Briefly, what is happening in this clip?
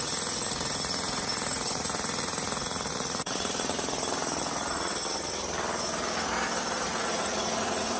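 Jackhammer hammering continuously, breaking up a concrete floor slab to get at the old cast iron drain pipe beneath, with a few abrupt changes in the sound where one clip cuts to the next.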